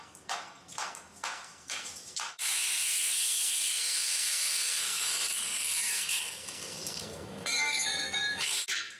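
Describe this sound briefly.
Ceramic shell investment being hammered off a freshly cast bronze.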